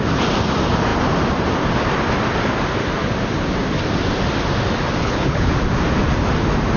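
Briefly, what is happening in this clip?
Ocean surf breaking and washing up a sandy beach in a steady, continuous rush, with wind buffeting the microphone.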